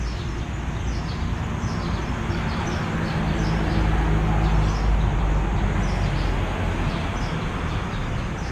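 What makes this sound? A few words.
diesel locomotive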